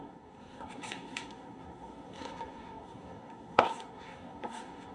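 Kitchen handling on a wooden cutting board: faint taps and rustles as chopped scallions are gathered and dropped into a plastic zipper bag, then a single sharp knock of a chef's knife laid down on the board a little under four seconds in, with a smaller tap after it.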